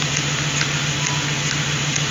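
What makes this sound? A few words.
model steam engine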